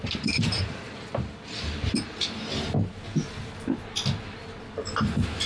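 Irregular light taps, clicks and soft knocks with faint rustling, the sound of papers and small objects being handled on a studio table.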